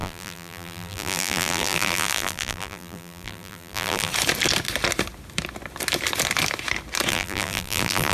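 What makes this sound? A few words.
plastic wrapping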